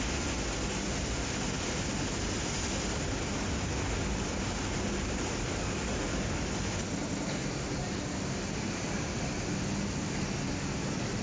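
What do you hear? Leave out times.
Steady machinery noise in a forge shop: an even hiss with a low hum underneath, and no hammer blows.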